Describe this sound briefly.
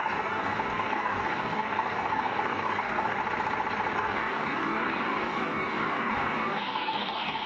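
Diesel lorry engine idling steadily; the sound changes abruptly several times where the footage is cut, with one quieter stretch.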